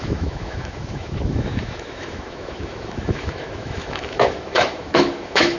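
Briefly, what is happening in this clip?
Footsteps on a hard floor.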